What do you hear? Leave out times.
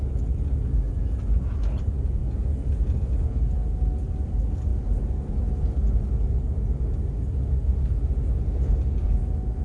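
A vehicle driving along a road: a steady low rumble of engine and road noise, with a faint engine tone drifting slightly up and down.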